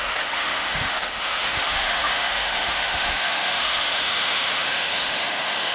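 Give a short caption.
Water from a garden hose hissing through a Bunch O Balloons filler as its cluster of water balloons fills.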